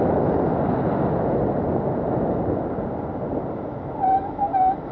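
Steady rush of wind and tyres on a wet road, loudest at first and easing off as the ride slows. From about four seconds in come several short, high squeals.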